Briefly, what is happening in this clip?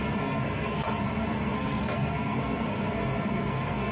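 Kitchen knife slicing an apple thinly on a wooden cutting board.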